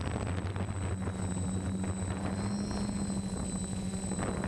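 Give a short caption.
Steady low hum of a small aircraft's motor and propellers, heard from the camera on board, mixed with rushing wind.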